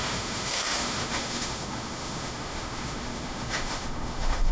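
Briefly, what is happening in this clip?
Dry, dead banana fronds rustling and crackling as they are pulled and cut off the trunks, with a few sharp snaps spread through.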